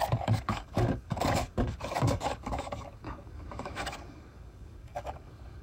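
A VHS tape in its printed cardboard sleeve being handled and turned over in the hand: a quick run of small scrapes, rubs and clicks over the first couple of seconds, then a few scattered ones.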